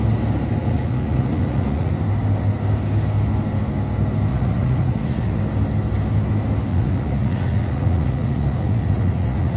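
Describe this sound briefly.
Passenger river boat's engines running with a steady low drone, heard from inside the cabin while under way.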